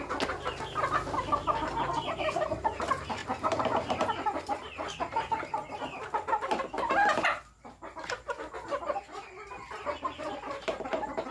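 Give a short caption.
A flock of chickens clucking busily while feeding at a wooden trough, with many quick pecking taps.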